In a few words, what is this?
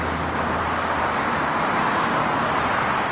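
car engine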